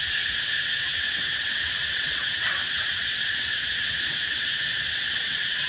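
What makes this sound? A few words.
cicada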